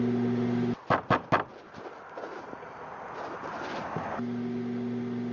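Microwave oven running with a steady electrical hum. The hum cuts off suddenly about half a second in, followed by three sharp knocks and then a hiss that slowly grows louder; the hum returns near the end.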